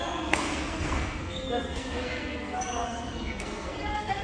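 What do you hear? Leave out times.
Echoing sports-hall background of many overlapping voices, with a few sharp knocks and smacks from play on the courts.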